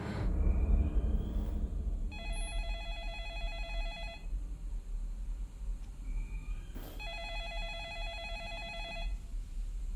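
Landline telephone ringing, two rings of about two seconds each with a pause of about three seconds between them, over a steady low rumble.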